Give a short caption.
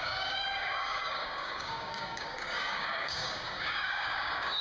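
Many voices of a crowd shouting and cheering in a gymnasium during a volleyball rally, with a few sharp thuds of the volleyball being struck.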